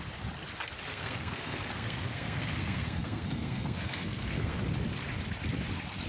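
Wind buffeting the microphone over a choppy sea, with the rush and slosh of waves.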